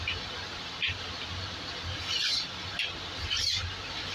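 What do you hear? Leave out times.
Plastic folding laundry basket handled by hand: irregular sharp plastic clicks, taps and knocks from its rim and mesh sides, in two busy spells with a quieter stretch between.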